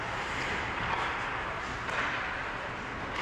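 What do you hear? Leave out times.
Ice hockey play in an indoor rink: a steady scraping hiss of skates on the ice, broken by a few sharp clacks of sticks, puck or boards.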